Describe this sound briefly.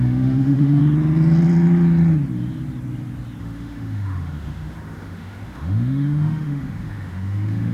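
Car engine revving up and down over and over.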